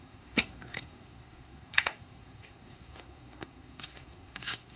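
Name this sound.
plastic mold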